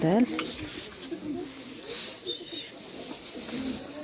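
A woman's voice trails off at the start, followed by a single sharp click of a clothes hanger on a rack rail about half a second in as garments are pushed along. Faint low sounds carry on underneath in a small room.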